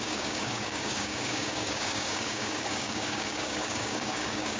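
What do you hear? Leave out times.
Semolina halwa of suji, ghee, sugar and water bubbling and sizzling steadily in an aluminium pan as it cooks down, stirred with a silicone spatula.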